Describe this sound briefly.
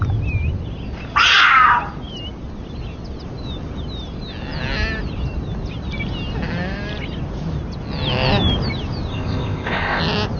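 Female puma calling her cubs.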